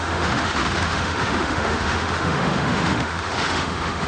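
Heavy wind noise on the microphone of a Yamaha R15 sport motorcycle at high speed, with its 155 cc single-cylinder engine running underneath at steady high revs.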